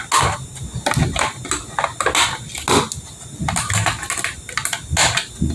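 Scissors snipping open clear plastic toy packaging: a string of irregular sharp snips and clicks, a few a second.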